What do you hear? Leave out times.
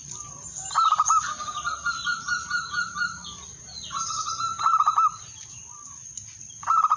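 Male zebra dove (perkutut) singing: a string of repeated phrases of rapid, rolling coos, some short and loud and others longer and softer, with short pauses between them.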